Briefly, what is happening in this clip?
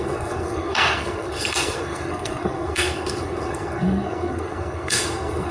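A kitchen knife slicing raw chicken breast into thin fillets.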